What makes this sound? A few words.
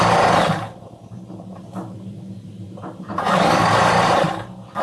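sewing machine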